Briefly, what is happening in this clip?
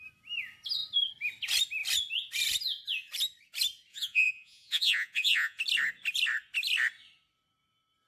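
Male Javan myna (jalak kebo) singing in bursts of rapid, harsh chattering notes.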